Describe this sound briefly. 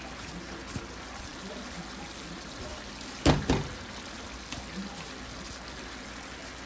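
Chicken backs cooking in a pot on low heat, a steady faint sizzle, broken by a few sharp knocks.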